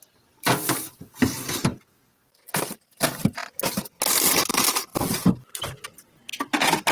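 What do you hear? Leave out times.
Packaging crinkling and plastic clattering as snack bars, food containers and a bag of frozen food are set into a refrigerator's plastic drawer, shelves and door bin. The sounds come in short bursts of rustling and knocks with brief silent gaps between them.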